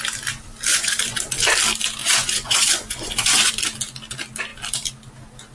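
Gold foil wrapper of a Panini Black Gold trading-card pack crinkling and tearing as it is opened by hand: a rapid run of crackles that stops about four and a half seconds in.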